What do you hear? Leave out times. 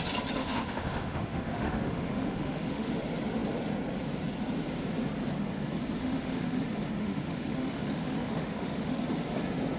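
A passing heritage train's coaches rolling by at close range.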